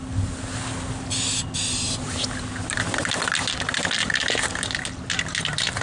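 Two short hisses from an aerosol spray-paint can, then a stretch of crackling and rustling from about two and a half seconds in as the painter stands up and moves about.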